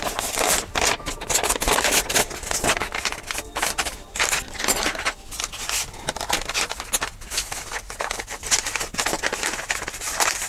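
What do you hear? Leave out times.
Stiff pattern paper rustling and crackling under the hands as it is folded and pressed flat, an uneven run of sharp crinkles.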